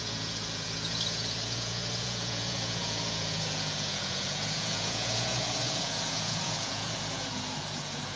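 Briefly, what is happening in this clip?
Tractor diesel engine running steadily under load while it pulls a rotary tiller through a rice paddy.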